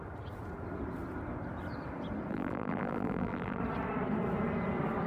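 Jet airliner passing overhead: a steady engine noise that grows louder from about halfway through. A few short bird chirps sound above it.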